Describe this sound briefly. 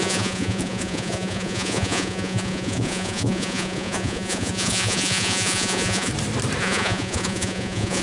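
Cardboard box and packing material being opened and handled: irregular rustling, crinkling and tearing, with scattered knocks, over a steady low hum.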